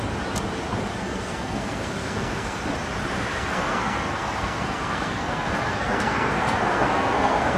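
Narrow-gauge train running along the track, heard from an open-air passenger car: a steady rumble of wheels and cars in motion.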